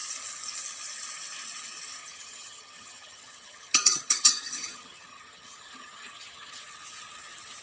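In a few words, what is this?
spoon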